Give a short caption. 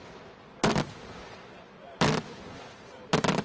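Daytime aerial fireworks.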